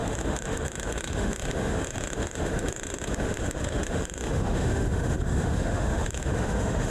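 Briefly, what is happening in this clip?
Continuous rattling of a camera strapped to a road bike's seatpost, shaken by the road surface on a fast descent, over a steady rush of wind on the microphone.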